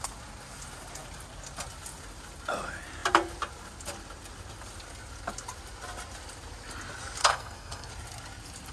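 Aluminium step ladder and metal brush pole being handled and set up: scattered clicks and clanks over a steady hiss, with a brief squeak and knocks about three seconds in and the sharpest metal knock near the end.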